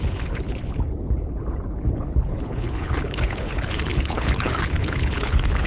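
Ambient sound-design bed: a steady low rumble with a hissing upper layer that thins out about half a second in and swells back a little before two and a half seconds in.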